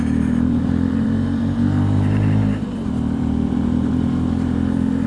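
Benelli TNT 125's single-cylinder 125cc four-stroke engine running steadily under way, heard from the rider's seat. The engine note breaks briefly about two and a half seconds in, then carries on.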